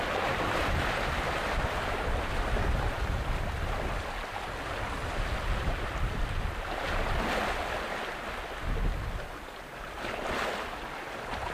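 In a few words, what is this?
wind and water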